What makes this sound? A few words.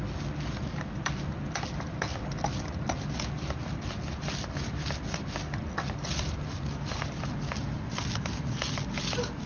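paint roller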